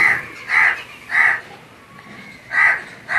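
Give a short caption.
A crow cawing: about ten short caws in irregular runs.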